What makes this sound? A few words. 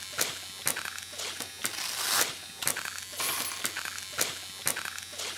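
mechanism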